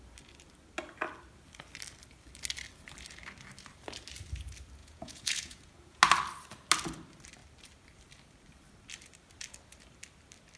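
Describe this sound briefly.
A Ragdoll kitten playing in a hard plastic pod bed: scattered rustles and scratches of claws and fur against the plastic and the toy.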